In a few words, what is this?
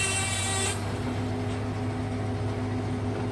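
circular saw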